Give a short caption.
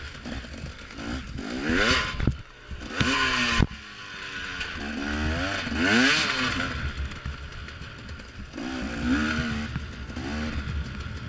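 2014 KTM XC-W 250 two-stroke dirt bike engine revving up and down repeatedly while riding, with several hard pulls. A few sharp knocks from the bike over rough ground.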